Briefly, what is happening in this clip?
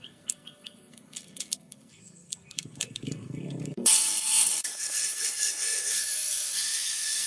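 Small clicks and handling noises as a cutting disc is fitted to an electric angle grinder.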